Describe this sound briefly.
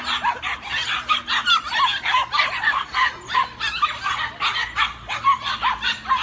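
A litter of puppies yipping and whimpering over one another in a high-pitched chorus of many short calls, with no break.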